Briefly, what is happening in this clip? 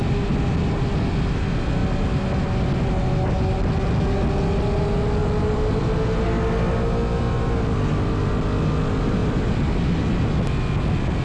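Honda NT1100's parallel-twin engine running at highway speed under heavy wind rush on the microphone.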